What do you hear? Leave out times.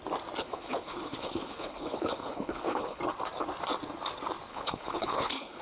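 Close-miked chewing of a mouthful of grilled sausage: wet mouth sounds with many small, irregular clicks and smacks.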